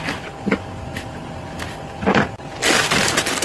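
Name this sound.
knife chopping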